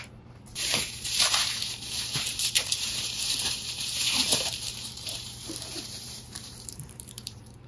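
Bubble wrap rustling and crinkling as hands dig through it in a cardboard box, after a sharp click right at the start. The rustling is densest for the first few seconds, then thins to light crackles.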